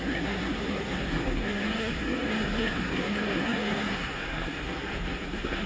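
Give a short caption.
Dirt bike engine being ridden hard.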